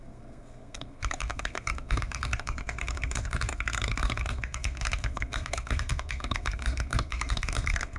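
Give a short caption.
Continuous fast typing on a wooden-cased TADA68 mechanical keyboard with lubed Gateron Ink Black linear switches on a steel plate, recorded close up. It is a rapid run of keystrokes.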